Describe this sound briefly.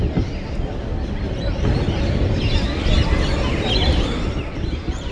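Outdoor ambience: a steady low rumble of wind on the microphone.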